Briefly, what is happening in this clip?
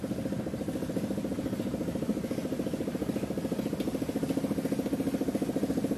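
Small boat engine running steadily with a fast even pulse.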